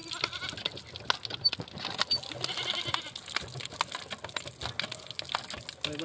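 Hand pump being worked, its mechanism knocking and clicking in quick, irregular strokes, with water splashing into the basin and a few short squeaky calls near the start and about three seconds in.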